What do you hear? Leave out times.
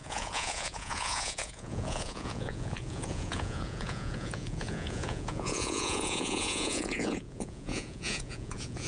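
Loud, exaggerated chewing and crunching of snacks close to the microphone: many sharp crisp cracks, with a few longer noisy stretches.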